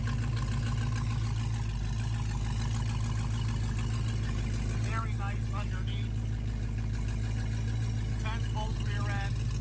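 1967 Chevrolet Camaro's 350 cubic-inch V8 idling steadily through its dual exhaust, heard close to the mufflers under the back of the car.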